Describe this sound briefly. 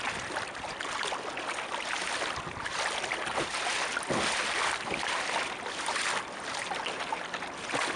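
Water splashing and lapping close to a kayak's hull as it is paddled, with many small splashes.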